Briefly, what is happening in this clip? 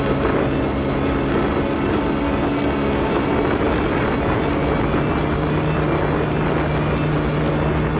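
ATV engine running steadily at cruising speed, heard from on the quad being ridden, its pitch wavering slightly with the throttle.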